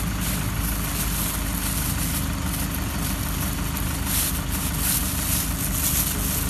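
Vehicle engine idling with a steady low hum, with thin plastic bags crinkling and rustling as they are handled in a cooler box.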